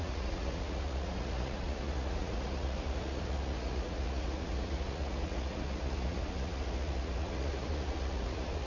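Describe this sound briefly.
Steady cockpit noise of a C-17 Globemaster III in flight: a constant deep rumble with air-rush hiss from its turbofan engines and the airflow over the airframe.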